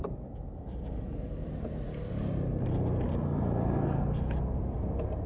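Motorbike engine running at road speed with road rumble and wind noise; the engine hum grows louder about two and a half seconds in.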